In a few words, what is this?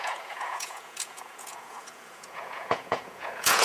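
handgun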